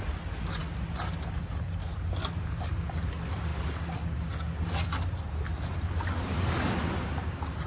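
Steady wind rumble on the microphone, with scattered clicks and scrapes of a plastic fork in a foam takeout box as noodles are scooped and eaten.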